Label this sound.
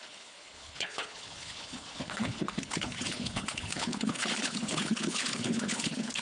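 apples splashing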